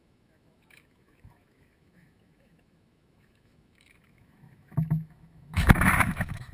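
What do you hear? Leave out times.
Kayak paddling heard from a bow-mounted camera: scattered small drips and clicks.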